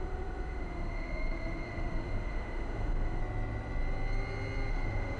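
A sustained droning soundtrack: a low rumble beneath several held tones, the highest a thin steady tone, with the pitches drifting slowly.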